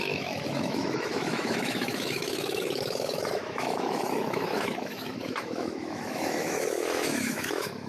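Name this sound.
motorcycle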